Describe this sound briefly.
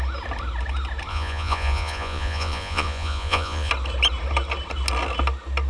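Dense motorcycle and car traffic heard from a bike-mounted action camera: a heavy, constant low rumble of engines and wind on the microphone, with scattered clicks.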